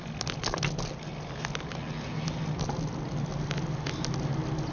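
Steady low hum of a motor vehicle's engine, with scattered clicks and crackles over it.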